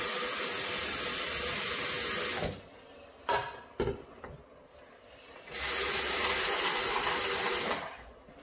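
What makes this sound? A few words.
water tap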